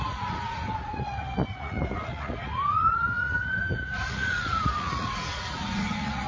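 Emergency vehicle siren wailing over a steady low rumble: the tone slides slowly down, rises quickly about two and a half seconds in, holds, then slides down again.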